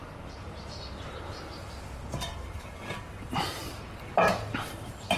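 A metal brimstone pan being handled: a few light clicks, then two loud clanks about four and five seconds in.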